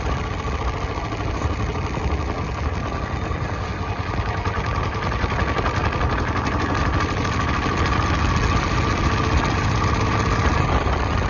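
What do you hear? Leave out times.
Royal Enfield 350 single-cylinder motorcycle engine running steadily while riding, with wind rush on the microphone.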